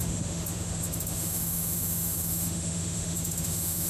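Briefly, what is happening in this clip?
Steady low drone of a large tanker ship's engines under way: a continuous hum with a few held tones that swells slightly late on.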